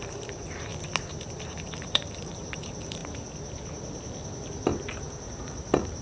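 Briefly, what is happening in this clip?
A calico cat chewing the last scraps of raw meat and licking a ceramic plate clean, heard close up as wet smacking and lapping clicks. A few louder knocks come against the plate.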